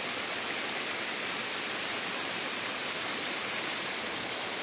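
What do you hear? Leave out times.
A fast mountain stream cascading over rocks, a steady rushing of water.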